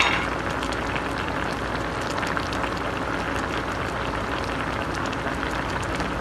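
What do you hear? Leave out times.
Chicken adobo simmering in a stainless steel pot: the sauce bubbles with a steady hiss and many small pops.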